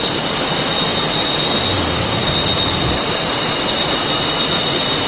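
Night chorus of tropical jungle insects: several steady high-pitched trills held together, with a short, higher chirp repeating about once a second, over the steady rush of a nearby river.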